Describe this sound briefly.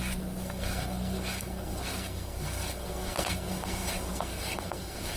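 A rubber grooming brush rubbing through a cat's fur.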